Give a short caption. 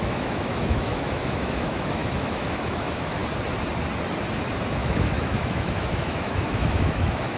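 Waterfall pouring through a narrow rock gorge: a steady, loud rush of falling water, with a few brief low thumps.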